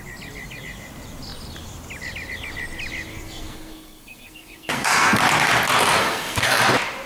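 Small birds chirping in short repeated notes over a faint outdoor background. About five seconds in come three loud bursts of scuffing noise.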